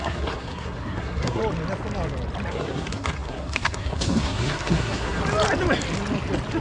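Many people's voices chattering and calling over a steady low rumble and wash of shallow sea water at the shoreline.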